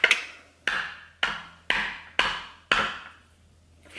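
Wide plastic bubble tea straw striking the taut plastic sealing film of a cup, about seven sharp, ringing knocks roughly half a second apart as it is jabbed to pierce the seal.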